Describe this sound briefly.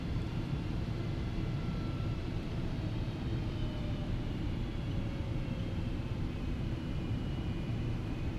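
Cabin noise inside a Boeing 777-200 with Pratt & Whitney PW4000 engines: a steady low rumble of engines and airflow, with faint engine tones that slowly rise and fall.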